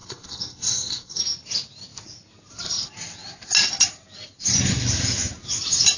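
A metal spoon clinks twice on a ceramic plate just before four seconds in, then the plate is handled and set down with a rustling shuffle and one more sharp clink near the end. Soft ticks and rustles of handling come between.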